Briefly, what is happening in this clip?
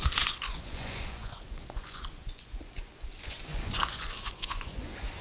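A person chewing and crunching food, close-up, in irregular crackly bites over a low steady hum.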